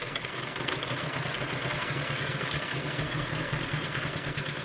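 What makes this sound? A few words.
truck engine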